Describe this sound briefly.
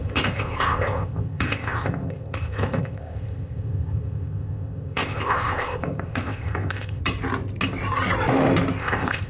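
A metal spatula scraping and clinking against the sides and bottom of a metal kadai as thick chicken curry is stirred, in irregular strokes.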